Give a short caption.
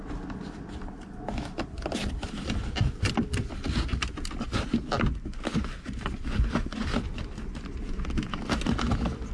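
Hands working a leather shift boot and its plastic frame into a car's centre console: irregular rubbing and crinkling of leather with scattered clicks and knocks of plastic trim.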